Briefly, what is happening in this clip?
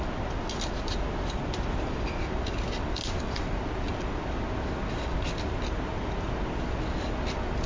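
Kitchen knife cutting through crisp daikon radish leaf stems and trimming the radish's crown: a string of short, sharp, irregular snicks.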